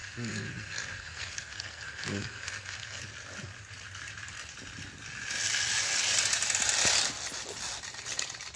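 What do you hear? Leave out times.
Battery-powered Thomas & Friends toy engine's small gear motor whirring as it runs along plastic track.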